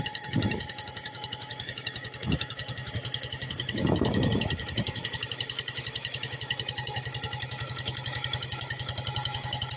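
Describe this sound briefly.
Two-wheel hand tractor's single-cylinder diesel engine running steadily under load, a rapid even chugging, as it pulls a plough through flooded paddy mud.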